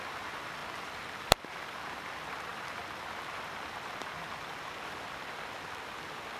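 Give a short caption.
Steady rain hiss.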